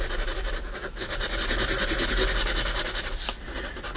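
Sharpie marker rubbing on sketchbook paper in quick, continuous back-and-forth strokes, filling in a solid black area.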